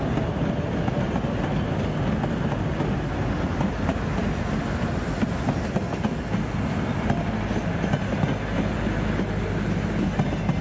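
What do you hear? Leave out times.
2M62 twin-section diesel locomotive with its two-stroke diesels running, hauling a work train past at speed, the wheels knocking over the rail joints.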